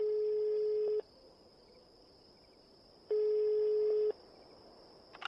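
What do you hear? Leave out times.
Telephone ringback tone from a phone held to the ear while a call is placed.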